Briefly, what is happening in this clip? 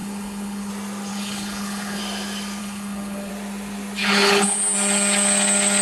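A CNC aluminium-profile machining center's 9 kW spindle drilling and milling an aluminium extrusion: a high whine over a steady machine hum. It comes in louder spells.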